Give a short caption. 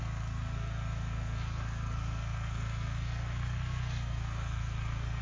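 Small engine of a towable backhoe running steadily with an even low hum while the backhoe digs.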